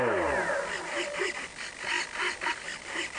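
The model plane's motor winds up briefly and then spins down, its pitch falling steeply over about a second.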